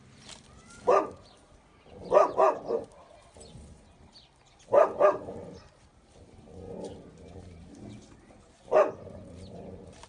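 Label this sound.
dog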